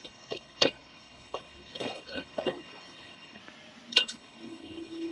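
Light, scattered clicks and taps, about ten of them, from a Honda 125 motorcycle carburettor being handled and turned over in the hand. The loudest is a quick double click about four seconds in.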